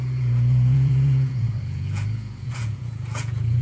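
Opel Frontera 4x4's engine running at low revs on a rough off-road track. The steady drone turns uneven and drops a little about halfway through, and three sharp knocks follow, a little over half a second apart, near the end.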